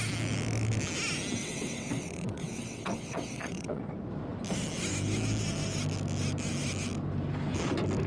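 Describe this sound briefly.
A boat motor hums steadily at low speed.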